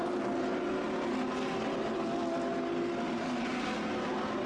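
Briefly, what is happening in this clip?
A pack of GT3 race cars at racing speed, several engines at once, making a steady, loud mix of overlapping engine notes with no single car standing out.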